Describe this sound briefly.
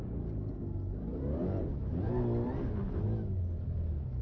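Taiga electric snowmobile's motor whining under throttle over a steady low rumble of track and snow.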